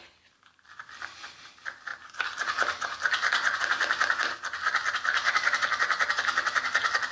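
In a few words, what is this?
toothbrush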